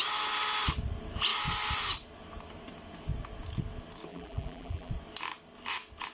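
Makita DF480 18V brushless cordless drill run unloaded at high speed in two short trigger pulls, each spinning up quickly to a steady high whine and winding down. Then a few light clicks.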